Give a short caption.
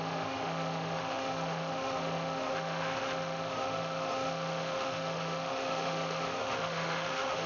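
New Holland self-propelled grape harvester running, a steady loud machine drone with a low hum that pulses on and off irregularly. It drives out of the vine row and passes close by.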